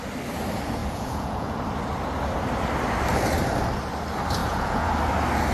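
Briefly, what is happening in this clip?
Interstate traffic passing close by at highway speed.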